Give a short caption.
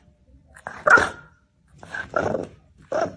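French bulldog giving a string of short, separate barks.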